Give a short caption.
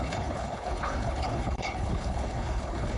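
Case 1150 crawler bulldozer's diesel engine running steadily as the machine drives on gravel.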